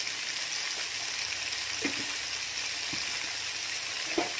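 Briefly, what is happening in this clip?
Onions, ginger, garlic and green chillies sizzling steadily in hot oil in a large aluminium pot.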